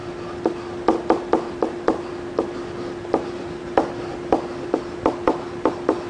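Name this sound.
stylus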